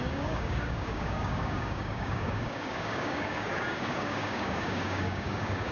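Busy roadside ambience: steady road traffic with people's voices mixed in.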